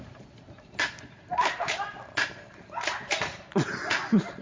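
A string of about ten sharp smacks, irregularly spaced, with short bits of voice among them near the end.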